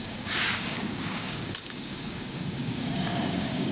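Stratus Trailstove wood-burning backpacking stove burning sticks under a steaming pot of water that is simmering: a steady low rush of fire and water, with one sharp crackle of burning wood about two seconds in.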